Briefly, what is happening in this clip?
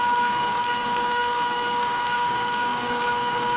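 Zebra 220Xi3 Plus thermal-transfer label printer's drive motor running as it feeds labels through and prints a sensor profile, the test of whether the top and bottom gap sensors can see each other.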